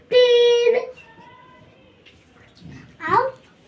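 A young boy's voice: one drawn-out syllable held on a steady pitch for under a second, then a pause, then a short rising syllable near the end.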